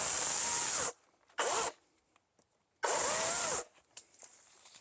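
EGO Power+ CS1611 56-volt cordless electric chainsaw triggered in short full-speed bursts while cutting small branches: a burst of about a second, a brief blip, then another of most of a second. The motor and chain whine rises and sags under load and stops dead between bursts, with no idle.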